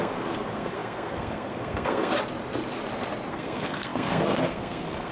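Three short bursts of rustling and scraping, with a sharp click about three and a half seconds in, over a steady hiss.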